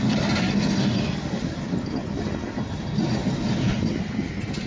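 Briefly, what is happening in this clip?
Empty steel coal hopper cars of a slow freight train rolling past, a steady low rumble of wheels and rattling car bodies with clicks over the rail joints.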